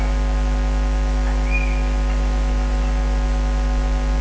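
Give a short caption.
Steady electrical mains hum and buzz made of many fixed tones.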